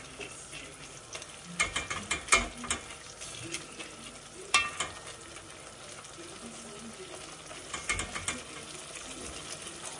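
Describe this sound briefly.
Wooden spatula stirring and tapping in a pan of omena frying in tomato sauce: a soft sizzle under irregular scrapes and knocks.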